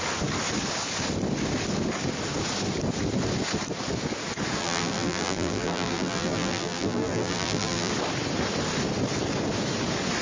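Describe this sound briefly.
Steady rush of wind on the microphone of a camera carried by a skier running down a groomed piste, mixed with the hiss and scrape of skis on packed snow, swelling and easing through the turns.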